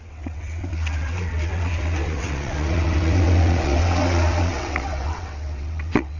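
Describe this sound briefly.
A motor vehicle passing close by.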